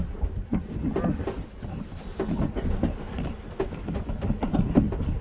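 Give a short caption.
Irregular clanking and knocking over a low rumble from efforts to start a boat's generator engine, which is being hard to start.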